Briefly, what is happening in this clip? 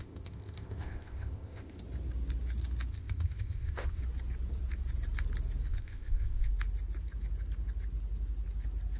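Guinea pig chewing bitter melon (goya) leaves very fast: a rapid run of small crisp snipping and crunching clicks, over a low steady hum.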